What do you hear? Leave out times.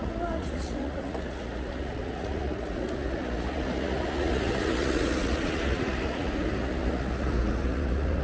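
Busy city street: cars driving past close by with people talking nearby.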